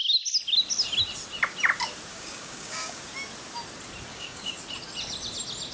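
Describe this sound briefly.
Songbirds chirping in a busy, continuous chorus of quick high notes.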